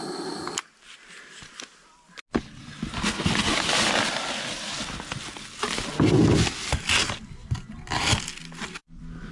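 Rustling and crinkling of bags and plastic packaging being handled in a side-by-side's cargo bed, with a louder thump about six seconds in. It comes after a short steady hum at the start and a second or so of near silence.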